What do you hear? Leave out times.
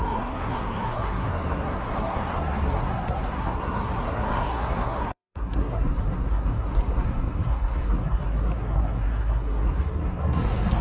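Road traffic noise with cars passing, and a steady low rumble, heard from a bicycle riding along the road shoulder.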